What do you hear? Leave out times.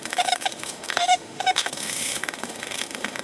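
Sloppy boilie paste being worked by hand in a plastic bowl: a run of wet, sticky clicking and squelching.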